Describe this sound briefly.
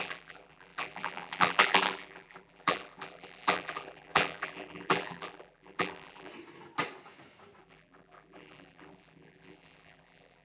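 Crayons and a small toy car tapping and knocking on a children's tabletop.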